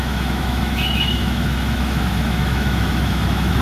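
Horizontal directional drilling rig's engine running steadily under load as it pushes the drill rod into the ground, a continuous low drone.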